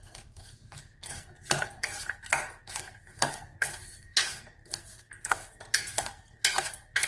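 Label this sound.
spoon and bowl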